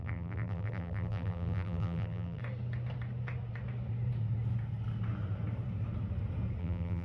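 A line of performance-car engines, Corvettes and Camaros among them, idling and rumbling together with a strong steady low drone. Sharp pops and crackles come through the first half, then the rumble carries on alone.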